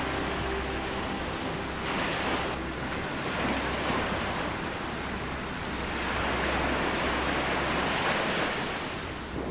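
Ocean surf washing on a beach, a steady rush of breaking waves that swells about two seconds in and again from about six to nine seconds.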